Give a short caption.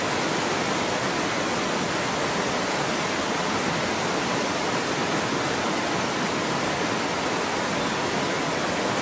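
Waterfall pouring into a pool.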